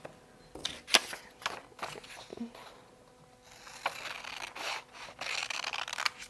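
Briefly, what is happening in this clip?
Scissors cutting through paper picture cards: a run of separate short snips.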